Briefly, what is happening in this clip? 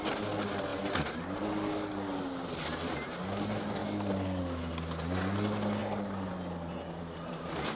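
RYOBI 40V HP Whisper Series cordless mower's brushless motor and 21-inch blade running under heavy load as it is pushed in all-wheel drive through tall weeds and brush; the motor's pitch sags again and again as it bites into thick growth and recovers each time.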